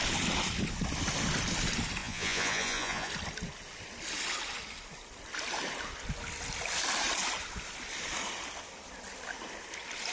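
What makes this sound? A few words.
sea waves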